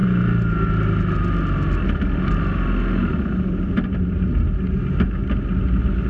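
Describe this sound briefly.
Motorcycle engine heard from the rider's seat, with heavy wind rumble on the microphone.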